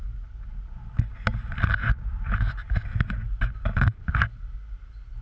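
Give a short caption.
Wind rumbling on an action camera's microphone, with a faint steady hum underneath.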